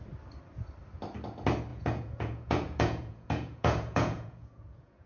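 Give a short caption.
A ball-peen hammer driving the steel nails of plastic wire clips into a wooden strip.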